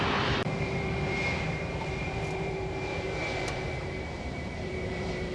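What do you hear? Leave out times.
Twin IAE V2500 jet engines of an Airbus A320 on its landing rollout.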